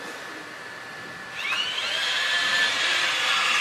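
Small wheeled robot's electric drive motors whining as it drives across the carpet. The whine starts about one and a half seconds in, rises quickly in pitch, then holds steady and grows louder as the robot comes closer.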